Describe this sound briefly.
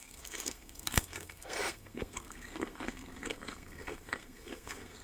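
Close-miked chewing and biting of buttery lobster tail meat: irregular wet clicks, smacks and crackles from the mouth, heavier in a few bursts of bites.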